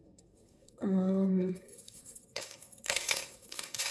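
Metal charms on a chain bracelet clinking and jingling as it is handled, a quick run of small metallic clicks starting about halfway through.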